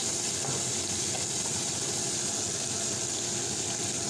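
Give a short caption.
Yardlong beans and onion sizzling in a hot wok.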